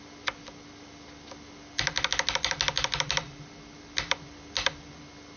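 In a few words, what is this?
keyboard switch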